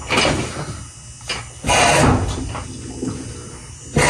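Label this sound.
washing machine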